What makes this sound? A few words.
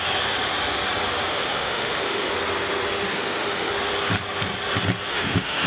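machine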